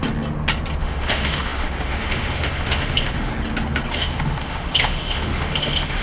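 Burning charcoal tipped from a chimney starter into a kettle grill, the pieces clattering and tinkling against the metal and each other in irregular clicks.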